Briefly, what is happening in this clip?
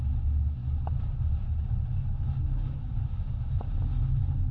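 Wind buffeting the microphone as a steady, fluctuating low rumble, over the rush of water along the hull of a racing yacht sailing hard upwind.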